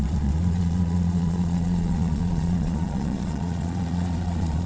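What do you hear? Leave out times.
Kubota DC70 Plus combine harvester's diesel engine running at a steady pitch while it harvests rice.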